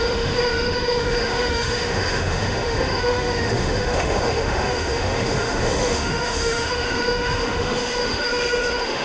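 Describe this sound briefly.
Tokyu 5000 series subway car running in a tunnel, heard from inside: the Hitachi IGBT VVVF inverter gives a steady multi-tone whine over wheel and rail noise.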